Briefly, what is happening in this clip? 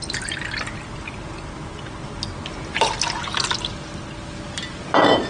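Vodka poured from a glass bottle into a metal jigger and tipped into a steel mixing tin, with faint trickling and small clinks.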